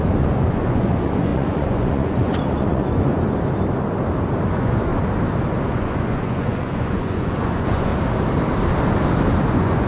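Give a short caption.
Surf breaking and washing onto a sandy beach, mixed with wind on the microphone, as a steady rushing noise.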